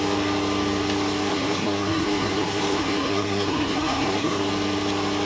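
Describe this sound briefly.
Bosch stand mixer's electric motor running steadily at low speed, its beater creaming butter and sugar, with an even hum.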